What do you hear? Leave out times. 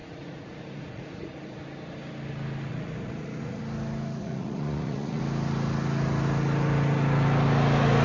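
John Deere Z335E zero-turn riding mower mowing.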